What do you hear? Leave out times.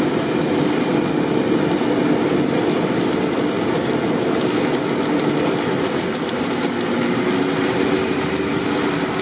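Diesel engines of Fendt tractors running under load together with the machinery of a Grimme Ventor 4150 potato harvester at work lifting potatoes.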